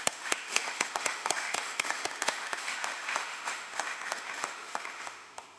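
Applause from a small gathering: separate hand claps that start at once, keep up steadily and die away near the end.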